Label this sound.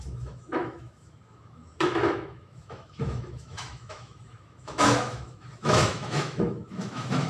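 balloon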